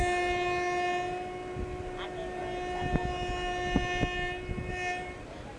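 Train horn sounding one long, steady blast that stops near the end, over the rumble of a moving passenger coach and a few sharp clicks of wheels on rail joints.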